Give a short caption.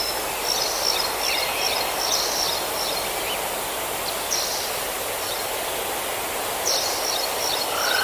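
Birds singing over a steady outdoor hiss.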